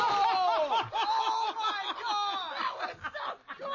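Several men whooping and laughing excitedly in reaction to an underwater dry ice bomb blast. Spray from the blast splashes back onto the pool surface in the first half-second, and quick bursts of laughter fill the middle.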